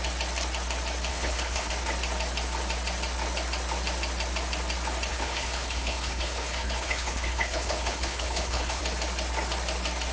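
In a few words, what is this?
background hum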